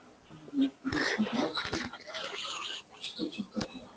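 Three sharp computer mouse clicks, near the start, just after a second in and near the end, with quiet, low speech between them.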